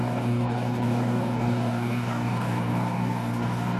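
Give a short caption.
2014 Lamborghini Gallardo's 5.2-litre V10 idling steadily through its quad exhaust, loud and even with no revving.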